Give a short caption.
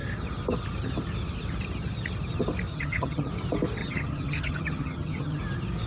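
A large flock of white chickens clucking and calling over a steady low hum.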